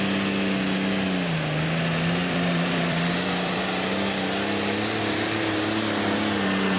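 Diesel engine of a modified International 1066 pulling tractor running wide open under load as it drags the sled, with a faint high whine above the engine note. The pitch dips briefly about a second in, then falls near the end as the engine loads down.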